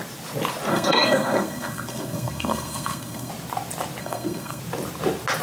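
French bulldog chewing and smacking her food, faint, irregular clicks. One louder sharp click about a second in.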